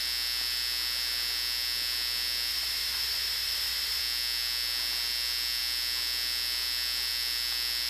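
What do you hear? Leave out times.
Steady electrical mains hum in the recording chain.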